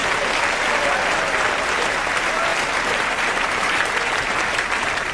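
Audience applause: a roomful of seated people clapping, easing off slightly near the end.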